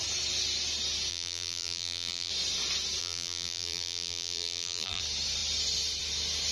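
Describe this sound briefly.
A steady hiss over a low hum, with a couple of faint metallic clinks as short steel pipe pieces are picked up and set down.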